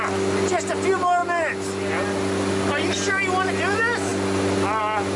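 Steady, loud drone of a jump plane's propeller engines heard inside the cabin in flight, with voices raised over it at times.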